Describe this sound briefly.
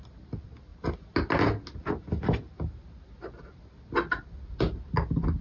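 Irregular small clicks and taps of metal tweezers and component leads being pushed into a solderless breadboard.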